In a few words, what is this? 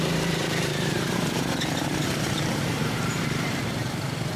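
vehicle engine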